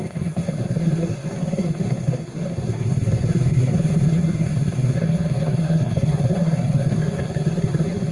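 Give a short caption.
Steady engine drone with a low hum.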